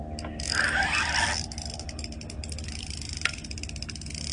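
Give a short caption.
Spinning fishing reel clicking in runs of rapid, even ticks while a hooked fish is played on light tackle, with a few single soft knocks.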